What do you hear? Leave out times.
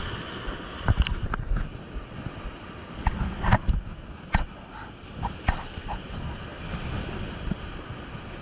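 Surf breaking and washing over rocks, with wind buffeting the microphone.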